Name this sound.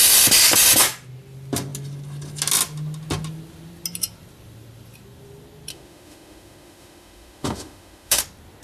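spray nozzle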